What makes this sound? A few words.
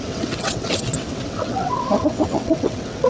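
chicken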